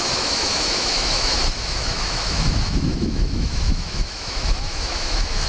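Strong northeasterly gale buffeting the microphone in gusts over a rough sea of whitecaps and surf. A hiss rides on top for the first second or two, then drops away, leaving the gusting rumble.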